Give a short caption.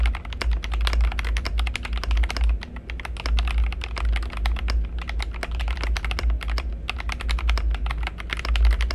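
Steady, fast typing on a GMMK Pro mechanical keyboard fitted with NovelKeys Silk Milkshake linear switches and Cherry profile PBT keycaps: a dense, unbroken run of key clicks.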